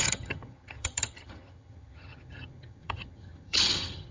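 A hand ratchet clicks as it backs off the bolt of an input shaft end-play tool, releasing the shaft after its end play is measured. A few lighter metal clicks follow, then a brief metallic rattle near the end as the bolt is freed.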